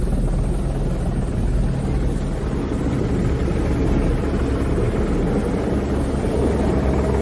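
Helicopter rotor and engine running loud and steady, heard from inside the cabin, with a thin steady high whine over the low rotor noise.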